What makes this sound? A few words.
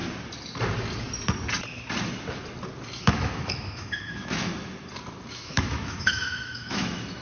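basketball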